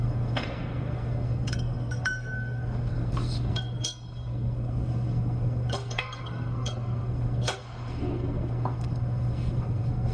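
Steel parts clinking and knocking against the cast-iron plates of a shop press as a pump shaft and new bearing are set in place: about a dozen irregular sharp metallic clinks, some ringing briefly, over a steady low hum.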